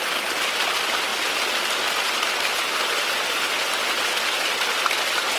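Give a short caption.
Small waterfall splashing steadily: an even, unbroken rush of falling water.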